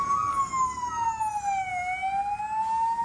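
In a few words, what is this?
siren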